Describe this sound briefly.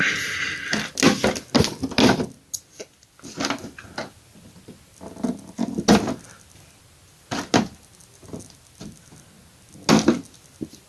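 Scattered clicks, taps and light knocks as the hard plastic body shell of an RC Jeep crawler is handled, unclipped and lifted off its chassis.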